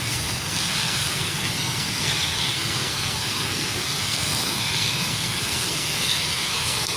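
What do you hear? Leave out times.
Steady outdoor background hiss with a few faint short ticks.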